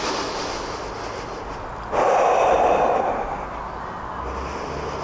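A man's long breath out, a single noisy exhale about one and a half seconds in that fades over about a second, over faint background hiss.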